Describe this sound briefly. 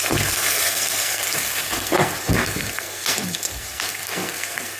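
Chopped garlic, ginger and sliced onion sizzling in hot oil in a nonstick frying pan, stirred with a wooden spatula that knocks against the pan now and then.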